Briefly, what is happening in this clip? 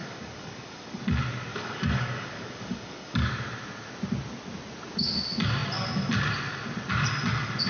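Basketball game play: a ball bouncing on the court in repeated, irregular thuds, with short high sneaker squeaks on the floor now and then and players' voices calling out.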